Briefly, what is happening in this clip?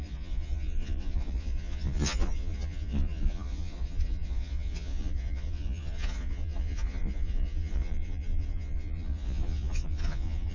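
Toyota FJ62 Land Cruiser's 3F-E straight-six running steadily at low speed, heard from inside the cab as it creeps down a steep rocky dirt trail. Irregular clicks, knocks and rattles from the body come through as it goes over the bumps.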